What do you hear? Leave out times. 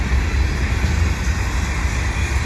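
Canadian Pacific freight train of boxcars and double-stack container well cars rolling past close by. Its wheels rumble steadily on the rails, with a faint, high wheel squeal over the rumble.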